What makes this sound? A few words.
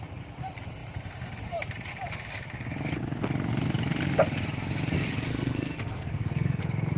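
motorcycle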